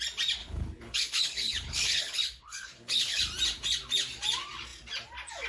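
Many caged birds squawking and chirping at once, a dense overlapping chorus of shrill calls several times a second with a few short swooping notes.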